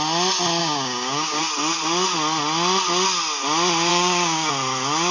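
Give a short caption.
Stihl two-stroke chainsaw running at high revs while rip-cutting a large log lengthwise.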